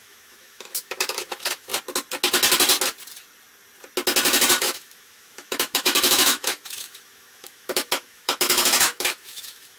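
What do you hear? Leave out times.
Rapid bursts of tool clatter as pallet-wood slats are fastened to a wooden frame.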